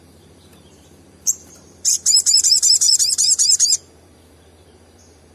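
Olive-backed sunbird calling: one sharp high chip about a second in, then a fast run of high repeated notes, about eight a second, lasting about two seconds.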